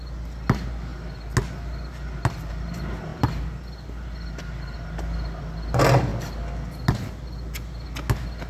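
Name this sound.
impacts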